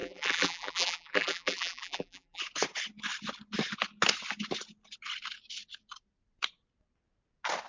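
Scissors cutting a cup out of a molded-pulp cardboard egg carton: a quick, irregular run of snips and rustles for about six seconds, then two single snips near the end.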